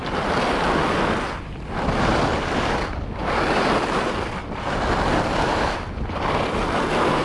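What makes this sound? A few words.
skiing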